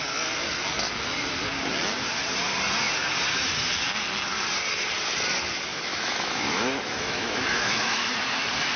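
Several motocross motorcycles racing past on a dirt track, their engines revving up and down in pitch as the riders accelerate through the section.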